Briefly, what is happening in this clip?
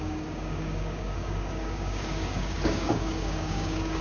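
Putzmeister concrete line pump running forward, its engine droning steadily.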